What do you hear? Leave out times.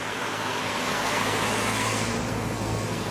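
A vehicle passes by.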